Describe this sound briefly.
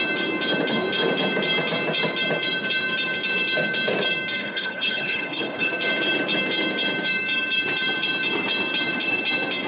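Freight cars rolling slowly past on the rails.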